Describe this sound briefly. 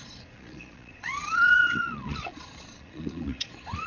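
Newborn kitten crying.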